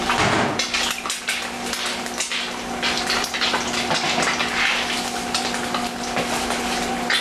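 A clear plastic food container and its lid being handled as leftover ham is packed into it: scattered clicks, knocks and plastic rustling, over a steady low hum.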